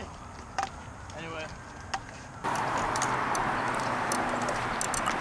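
Outdoor ambience while walking on a dirt path: a low steady rumble with a few light taps and a faint voice. About halfway it switches abruptly to a louder, steady rushing noise, like wind on the microphone.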